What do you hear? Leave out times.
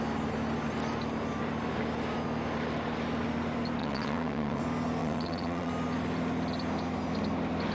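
Custom Volkswagen Super Beetle rat rod driving along at road speed, heard from inside the car: a steady engine hum under a constant rush of wind and road noise.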